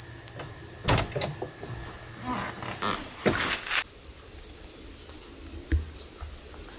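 Steady high-pitched insect buzzing throughout. A sharp click about a second in, then a few lighter knocks a couple of seconds later, fitting the Hyundai Galloper's door being unlatched and opened.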